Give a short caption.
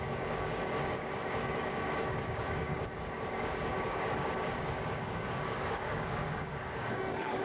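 EMD GP-9 diesel-electric locomotive running at idle: a steady engine drone with a constant whine over it.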